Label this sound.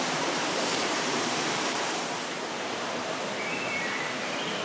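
running water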